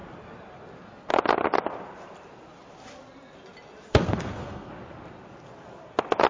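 Japanese 6-inch (No. 5) aerial firework shells bursting overhead. A sharp bang about four seconds in rumbles away slowly. Twice, a rapid cluster of about eight small pops crackles within half a second, once near the start and once near the end.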